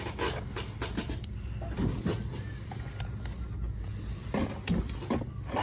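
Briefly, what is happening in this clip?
Scattered knocks and rustles of books and packaging being handled on a store shelf, over a steady low background hum.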